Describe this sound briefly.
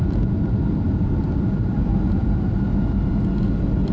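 Boeing 737 MAX 8 cabin noise during the landing rollout: a steady low rumble from the engines and the wheels on the runway.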